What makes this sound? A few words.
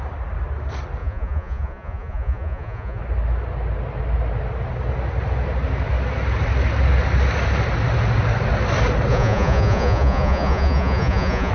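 tarp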